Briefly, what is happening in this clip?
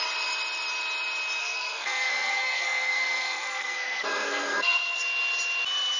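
Radial arm saw running and cutting into a large square timber to form a tenon, its motor holding a steady pitch that changes in steps between cuts.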